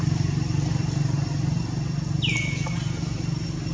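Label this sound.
vehicle engine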